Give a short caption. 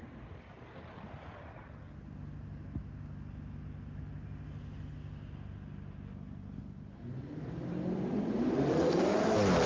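Lamborghini Urus twin-turbo V8 exhausts running at low revs.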